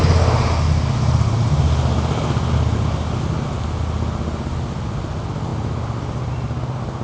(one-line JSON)
{"title": "Grunewald, Berlin, Germany - Grunewald Cemetery - entrance bridge and squeaky gate", "date": "2014-06-15 14:00:00", "description": "Sunday, fine weather. The cemetery is surrounded on by rail tracks. The entrance bridge crosses one that no train has used for sometime. Strangely a working red signal still shines.", "latitude": "52.50", "longitude": "13.29", "altitude": "45", "timezone": "Europe/Berlin"}